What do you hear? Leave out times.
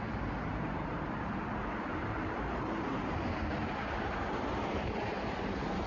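Road traffic noise: a steady rush of passing vehicles that grows gradually louder.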